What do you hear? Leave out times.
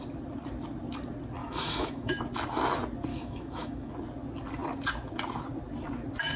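A metal fork clinking against a glass bowl while someone eats ramen noodles, with quiet chewing between the sharp, scattered clinks.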